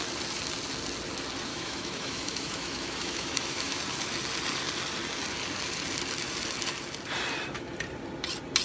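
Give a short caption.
Red-hot axe edge held in a pan of quench oil for an edge-only quench: the oil sizzles and the flare-up burns with a steady hiss.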